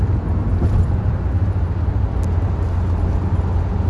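Steady low drone of a 1992 Nissan Caravan's TD27 turbo diesel engine and road noise, heard from inside the cabin while cruising at highway speed.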